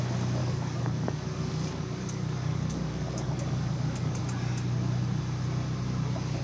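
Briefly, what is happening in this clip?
Boat engine idling steadily.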